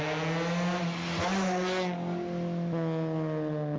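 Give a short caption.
Honda Civic FD 2.0 i-VTEC's four-cylinder engine through a new full stainless-steel exhaust, accelerating away hard.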